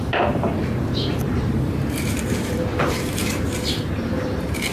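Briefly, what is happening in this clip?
Cleaver hacking into a hand-held green papaya half and shaving the shreds into a bowl: irregular quick knocks and scrapes of the blade, with the odd louder knock.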